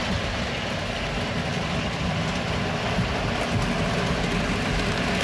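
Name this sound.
model train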